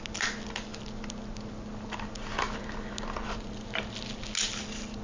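Folded cardstock being handled and taped by hand: scattered light paper rustles, taps and clicks, with a faint steady hum underneath.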